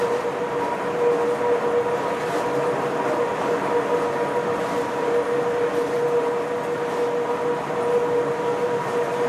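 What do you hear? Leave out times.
Electric rack railcar of the Pilatus Railway running steadily on the cog line, a constant whine over an even running noise.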